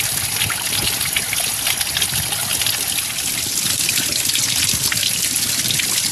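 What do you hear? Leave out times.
Small waterfall trickling and spattering in thin streams and drops over wet shale ledges.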